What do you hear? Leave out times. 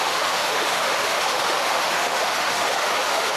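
Small forest stream running over rocks and a low cascade, a steady, unbroken rush of water.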